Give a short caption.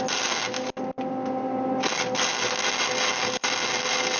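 Wire-feed welder arc crackling and sizzling as it lays weld beads around a steel exhaust pipe joint, in several runs with short breaks between them.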